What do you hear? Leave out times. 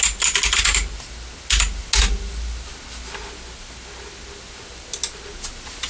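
Scattered sharp clicks and taps in short bursts, like typing on a keyboard.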